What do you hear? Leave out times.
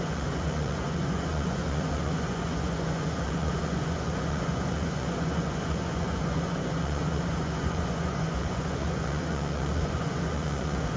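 Airliner cabin noise on final approach: a steady engine drone with a constant low hum and rushing airflow, heard from inside the cabin.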